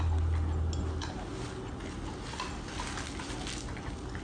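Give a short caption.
A dog chewing on a raw oxtail: faint, irregular clicks and crunches of teeth working on the meat and bone.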